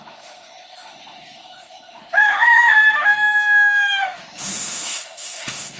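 A rooster crows once, a single long call starting a little over two seconds in. Near the end come three short hisses of air from an airbrush.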